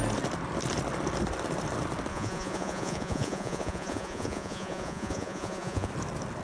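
Steady rushing outdoor background noise, with a few faint ticks.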